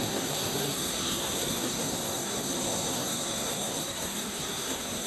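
BD-5J's Microturbo TRS-18 turbojet running steadily, a high whine over a rushing roar, heard close up from a camera on the airframe. The whine edges up in pitch about a second in.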